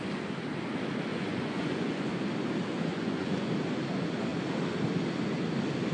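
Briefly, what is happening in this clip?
Heavy storm surf breaking over and around a stone harbour pier.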